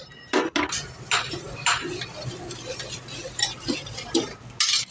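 Scattered sharp metal clinks and taps of hand tools and engine parts being handled, about eight over several seconds.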